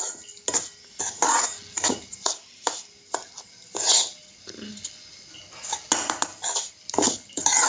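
Metal spoon scraping and clinking against a steel kadai while semolina is stirred and roasted in oil. Irregular taps, with a few longer, louder scrapes as the spoon sweeps through the pan.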